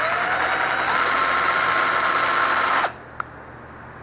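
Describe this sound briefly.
Cordless drill boring a hole through a thin plastic tail light housing. The motor whine rises in pitch in a couple of steps as it speeds up.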